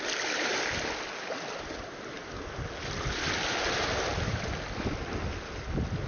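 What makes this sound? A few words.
ocean waves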